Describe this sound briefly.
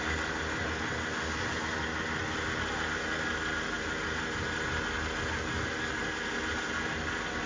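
Cotton candy machine running, its spinner head turning with a steady hum and whir while sugar floss is spun out into the bowl.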